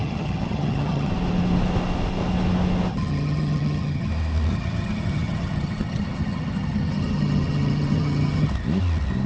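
A Triumph Speed Triple's three-cylinder engine running at steady revs under way. The tone changes abruptly about three seconds in, and near the end the revs dip briefly and then climb again.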